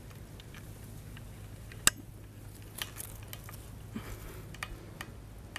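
A single sharp crack about two seconds in, the loudest sound, followed by a scatter of faint clicks and rustles.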